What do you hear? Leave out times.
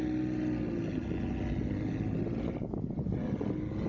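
A motor vehicle's engine revving, its pitch rising and falling.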